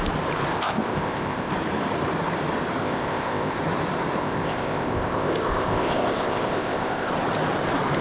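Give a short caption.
River water rushing steadily, an even wash of flowing-water noise close to the microphone.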